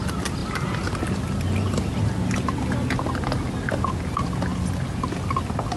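Puppies eating from a metal bowl: soft chewing and smacking with many small scattered clicks, and one sharper click about four seconds in.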